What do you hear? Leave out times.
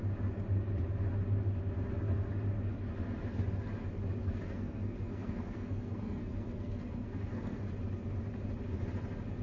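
Claas Lexion 750TT combine harvester running steadily under load while cutting and threshing wheat, as heard inside the cab: a constant engine and machinery drone.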